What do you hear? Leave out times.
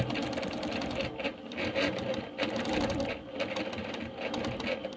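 Longarm quilting machine stitching, its needle running in rapid strokes that speed up and slow down as the machine head is guided along a quilting ruler.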